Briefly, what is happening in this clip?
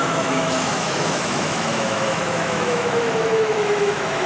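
Docklands Light Railway train running.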